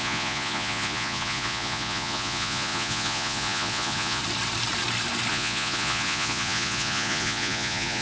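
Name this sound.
waterfall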